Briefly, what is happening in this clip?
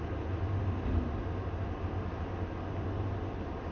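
Diesel railcar's engine idling at a standstill with a steady low hum, heard from inside the car just before it pulls away.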